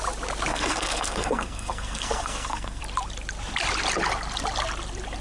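Kayak paddle strokes in calm water: splashes and dripping as the blade dips and lifts, with two louder strokes about a second in and just before four seconds.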